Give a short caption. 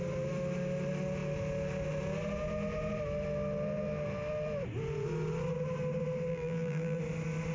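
Electric motor whine of a radio-controlled aircraft heard through its onboard camera, with wind rush.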